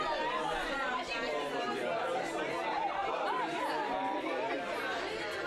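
Crowd chatter: many people talking at once, with overlapping voices and no single one standing out.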